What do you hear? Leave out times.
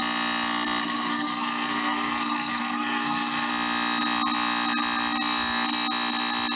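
Grinding wheel grinding the splines of a hardened steel tractor shaft while the shaft is fed slowly under it: a loud, steady whine with several tones.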